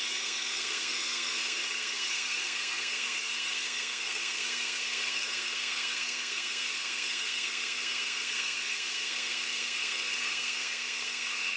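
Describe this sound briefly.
Countertop blender motor running steadily with a high whine, blending cilantro leaves and stems with oil into a thickening green paste.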